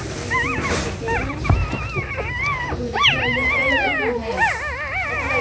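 Several newborn puppies whimpering and squeaking as they nurse: short, high, wavering cries that overlap and get busier in the second half. There is a single soft bump about one and a half seconds in.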